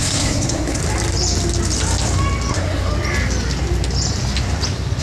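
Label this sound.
outdoor ambience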